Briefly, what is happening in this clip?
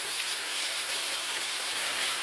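Water pouring from a bamboo pipe and a small rocky waterfall, splashing down onto stone and over a person bathing beneath it: a steady, even rush.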